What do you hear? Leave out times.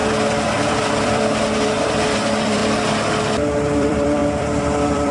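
John Deere 5400 self-propelled forage harvester chopping standing corn, running steadily under load with a steady drone and a steady pitched whine, together with the tractor pulling the trailer alongside.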